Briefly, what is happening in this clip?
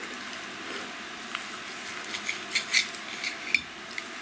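Close-up eating sounds of meat being chewed.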